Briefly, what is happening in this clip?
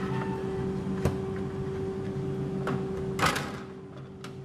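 BKN-S82 soft-serve ice cream machine running with a steady hum as it dispenses a continuous stream of ice cream.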